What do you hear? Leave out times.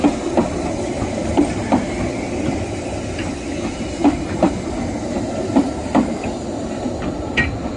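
Narrow-gauge steam train passing over a level crossing.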